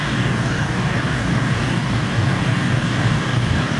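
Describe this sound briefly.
Fire apparatus diesel engines running steadily at the fireground, a constant low drone with a faint high whine over it.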